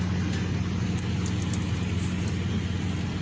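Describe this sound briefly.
Steady low mechanical hum that holds one pitch throughout, with a few faint clicks from parts being handled.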